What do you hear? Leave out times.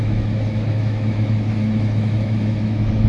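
Steady machine hum, a low drone with several fixed tones above it, unchanging throughout.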